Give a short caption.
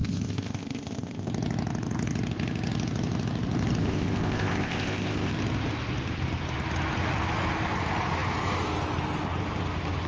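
Lockheed L-1049 Super Constellation's four Wright R-3350 radial piston engines running at low taxi power, a steady drone whose several engine tones drift in and out of step with one another.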